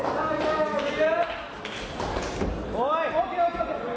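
Men's voices calling out across a large hall, with a low thump about two and a half seconds in.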